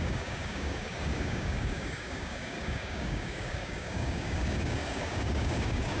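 Sea surf breaking on a rocky shore, a steady rush of water, with wind buffeting the microphone in low gusts; it swells a little near the end.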